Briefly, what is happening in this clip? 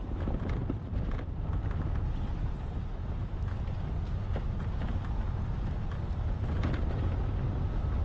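Off-road vehicle driving along a gravel forest track: a steady low rumble of engine and tyres on dirt, with wind buffeting the microphone and scattered clicks and knocks from stones and rattling parts.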